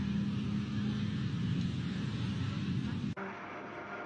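Loud, steady rumble of a car's engine and traffic noise close by. It cuts off suddenly about three seconds in, leaving a quieter hum.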